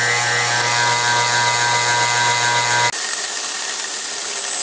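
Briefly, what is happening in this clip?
Wood lathe spinning a wooden blank while a hole saw bites into it to cut a rough sphere, a loud steady cutting noise with a motor hum in places. The noise changes abruptly several times.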